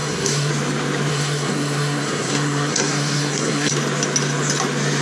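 A steady low hum, with a few light metallic clicks and taps from hand tools working on the engine. The sharpest click comes about four seconds in.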